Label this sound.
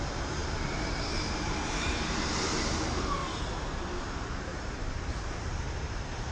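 road traffic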